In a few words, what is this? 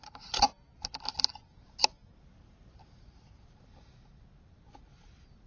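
air rifle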